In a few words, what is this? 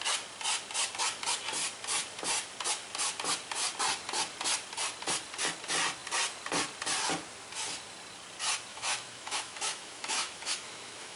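chalk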